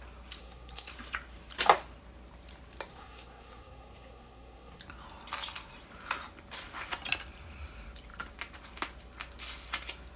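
Close-miked chewing and mouth sounds of someone eating snow crab meat pulled from the legs: wet clicks and smacks, sparse at first and busier from about five and a half seconds in.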